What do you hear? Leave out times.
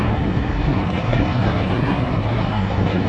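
Mixed freight train rolling across a steel truss bridge.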